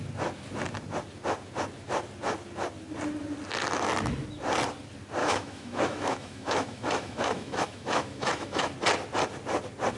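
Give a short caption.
Dog grooming brush stroked repeatedly through a fleece pad.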